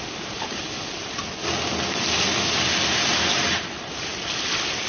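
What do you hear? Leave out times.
Onion, tomato and spice masala sizzling in a hot metal wok while a metal spoon stirs it, scraping and now and then clicking against the pan.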